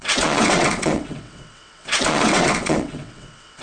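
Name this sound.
thud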